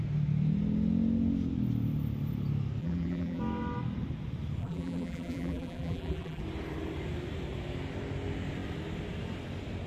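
Motor vehicle traffic passing: an engine rising and falling in pitch, with a short horn toot about three and a half seconds in.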